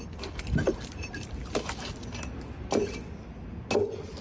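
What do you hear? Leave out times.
A hickory round splitting open around a steel wedge.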